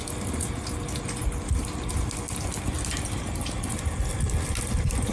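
Wood fire in a steel fire pit crackling faintly, with scattered sharp pops from the burning logs and a few soft low thumps.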